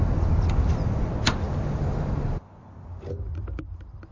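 A loud, steady low rumble that cuts off abruptly a little past halfway. Then light clicks and knocks as a hand works the controls of the unstarted Honda pull-start engine on a pressure washer.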